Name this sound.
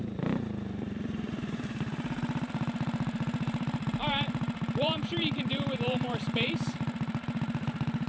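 go-kart engine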